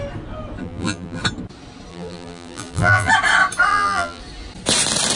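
A rooster crows in the background, a few arching calls from about three seconds in. Near the end a stick-welding arc is struck on the steel rebar, a short loud burst of crackling hiss that starts with a sharp snap. Earlier there are a couple of light clicks.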